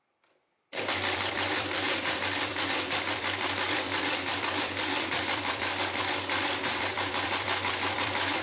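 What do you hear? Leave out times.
Rheinmetall SASL electric mechanical calculator.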